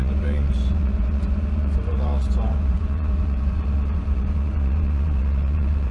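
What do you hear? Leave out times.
A crop sprayer's engine heard from inside its cab, a loud steady low drone as it drives across the field. Short snatches of a faint voice come and go over it.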